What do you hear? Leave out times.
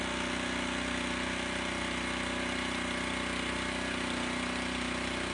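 An engine or large machine running steadily at one speed, a constant low drone that does not change.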